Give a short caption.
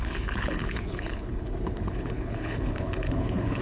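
Thin plastic bags crinkling and rustling as a clear bag of eggs is pushed into a blue plastic carry bag.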